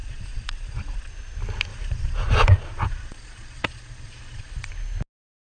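Low wind rumble on the microphone with scattered sharp clicks, and one louder rushing noise ending in a sharp crack about two and a half seconds in; the sound cuts off abruptly near the end.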